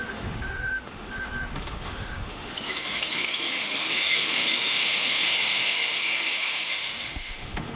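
A truck's reversing alarm beeps about four times, roughly one beep every three-quarters of a second. About three seconds in, a loud, dense rush and clatter of glass bottles starts as they pour out of the recycling truck's compartments onto concrete. It stops shortly before the end.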